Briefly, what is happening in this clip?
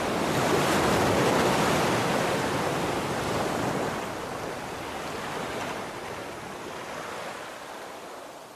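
Ocean surf washing up a sandy beach.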